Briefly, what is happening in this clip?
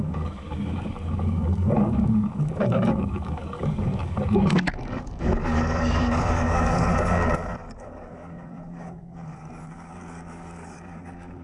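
Underwater sound from a camera housing on a fishing line. First comes slowed-down water noise as irregular low rumbles.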